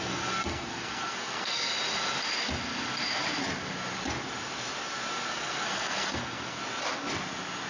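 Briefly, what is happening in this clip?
Hydraulic roof-sheet crimp-curving and roll forming machine running.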